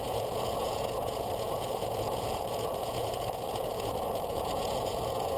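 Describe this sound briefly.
Steady rush of wind buffeting a bicycle-mounted camera's microphone, mixed with tyre and road noise, as a road bike rides at racing speed.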